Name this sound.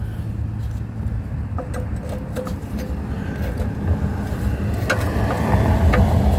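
EGR valve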